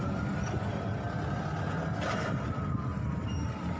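An emergency vehicle's siren wailing, its pitch slowly rising and then falling, over a steady low engine rumble.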